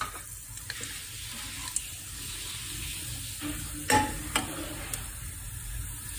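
Mustard seeds sizzling in hot ghee in an aluminium pressure cooker at the start of a tempering, a faint hiss that grows a little louder towards the end. A few sharp clicks break through it, the loudest about three and a half seconds in.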